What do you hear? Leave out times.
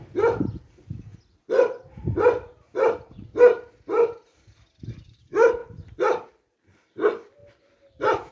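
A dog barking repeatedly.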